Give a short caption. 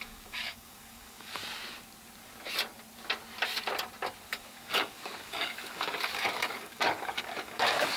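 Thin titanium sheet-metal panels of a folding backpacking stove clicking, clinking and rattling as the stove is unfolded and assembled by gloved hands, in many short irregular bursts.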